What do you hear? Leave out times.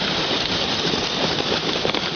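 Horse-drawn sled sliding over packed snow: a steady hiss and crunch from the runners, with the horse's hooves in the snow and a few faint clicks.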